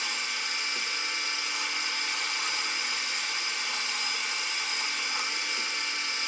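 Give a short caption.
Manual metal lathe running steadily with a high whine while its tool turns a curved profile on a workpiece and throws off curling chips.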